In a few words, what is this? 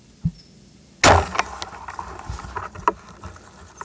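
crossbow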